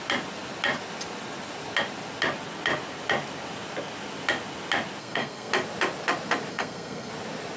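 Hammer striking in short runs of irregular, sharp blows with a slight metallic ring, about two a second, stopping about six and a half seconds in.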